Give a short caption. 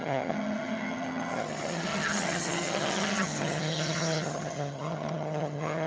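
Rally car engines revving hard, the pitch climbing and dropping again and again as the cars brake and accelerate through tight chicanes.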